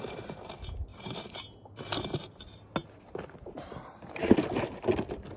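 Prospecting pick striking and scraping into stony gravel as a target is dug out, in irregular blows; the loudest blows come about four and four and a half seconds in.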